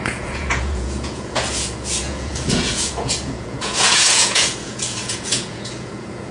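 Kitchen handling noises: scattered clicks and knocks of things being picked up and set down on a counter, with a louder rustle lasting about half a second near the middle.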